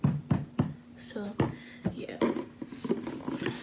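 Handling noise: three quick, sharp knocks in the first second, then two more spaced out, as things are picked up and set down close to the microphone, with quiet mumbled speech between.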